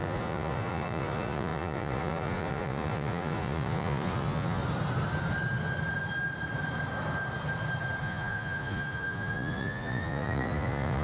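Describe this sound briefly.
Jet airliner engines running steadily.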